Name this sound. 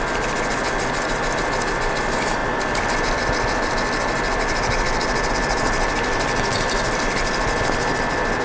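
matcha whisk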